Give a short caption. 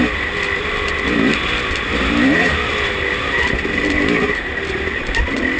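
Off-road dirt bike engine revving up and down as the throttle is worked over rocky singletrack, with several sharp knocks from the bike striking rocks along the way.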